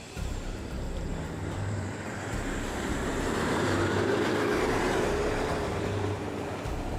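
Engine of a lifted 4x4 SUV on mud tyres pulling as it drives past and up a muddy, grassy slope. It grows louder to a peak about halfway through, then eases off as the vehicle climbs away.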